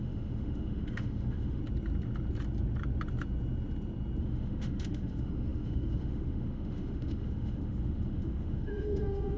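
Steady low rumble of a vehicle's engine and air conditioning running in the cabin, with scattered light plastic clicks and rattles as a small toy is handled. Near the end a steady pitched tone sounds for under two seconds.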